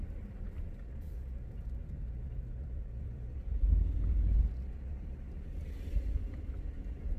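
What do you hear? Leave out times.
A car driving on a mountain road.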